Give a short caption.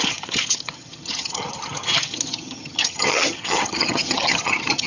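Close-miked chewing and biting of a whole combination pizza rolled up, with a cream cheese crust: dense small mouth clicks throughout.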